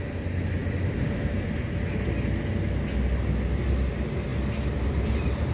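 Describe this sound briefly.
Steady low outdoor rumble.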